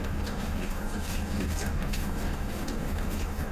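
Close-miked clicks and crackles of a pizza slice being pulled apart, with a metal utensil scraping and tapping under the crust. A steady low hum runs underneath.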